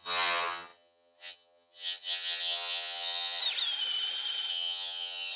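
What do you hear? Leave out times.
Cordless drill boring a screw hole through a metal mirror-clip rail: three short trigger pulses of the motor.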